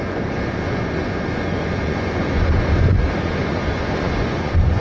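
Steady drone of the tug's engine moving a barge through the canal, with wind buffeting the microphone about two and a half seconds in and again near the end.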